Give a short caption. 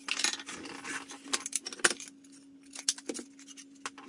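Scroll saw running with a steady motor hum while its blade rasps through a 10 mm beech board.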